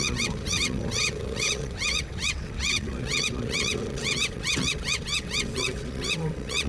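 Birds calling noisily: a steady stream of short calls that rise and fall in pitch, several birds overlapping, about three to four calls a second.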